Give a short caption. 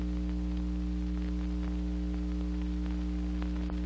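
Steady low hum with faint static and scattered ticks.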